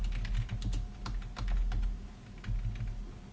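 Typing on a computer keyboard: irregular key clicks, coming thickest in the first half and thinning out towards the end.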